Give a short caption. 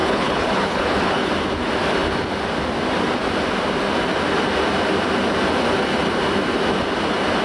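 Diesel railcar set standing at the platform with its engines idling: a steady, unbroken rumble and hiss with a faint constant hum.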